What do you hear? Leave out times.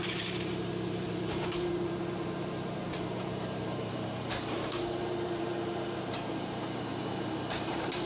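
Polar 115 X guillotine paper cutter running with a steady machine hum, broken by scattered sharp clicks and knocks.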